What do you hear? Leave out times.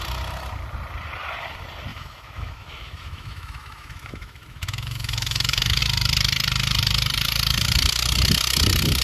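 Coleman BT200X minibike's small single-cylinder engine running as it rides through snow.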